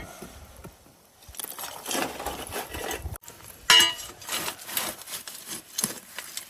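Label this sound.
charcoal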